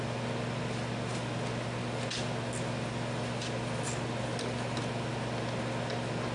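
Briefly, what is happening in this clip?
Screws being driven in by hand with a screwdriver to fasten a snowblower's console cover: a few scattered clicks.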